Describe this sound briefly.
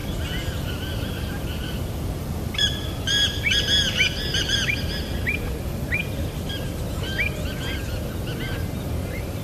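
Birds calling outdoors: short chirps scattered throughout.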